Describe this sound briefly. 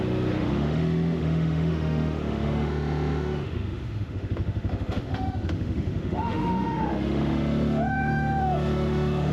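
ATV engines revving, the pitch climbing and dropping several times.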